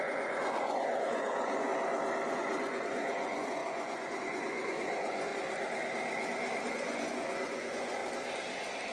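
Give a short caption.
Sound decoder in a gauge 1 model NMBS Nohab diesel locomotive playing a running diesel engine through the model's small speaker as the train passes; the sound is thin.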